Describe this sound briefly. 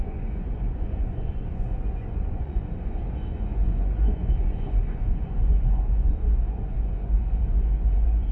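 Steady rumble of a high-speed train running at speed, heard from inside the passenger carriage.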